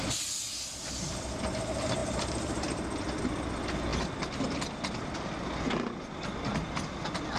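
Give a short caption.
Miniature 10¼-inch gauge steam locomotive of Hunslet quarry design hauling its passenger train, a steady rumble and hiss. In the later part there are scattered clicks of the carriage wheels over the track.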